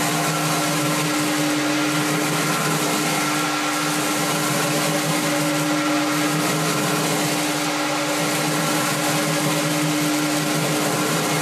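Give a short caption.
Homemade belt surface grinder running: the motor and abrasive belt over the contact wheel give a steady hum with one constant tone and a hiss of grinding as the belt works a flat bar on the magnetic chuck.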